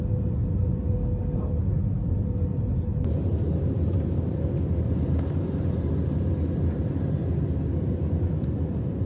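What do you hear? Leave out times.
Steady, loud rumble of a jet airliner's engines and rushing air heard inside the cabin.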